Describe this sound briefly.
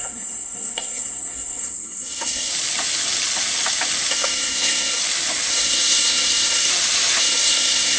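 Chicken grilling over a fire.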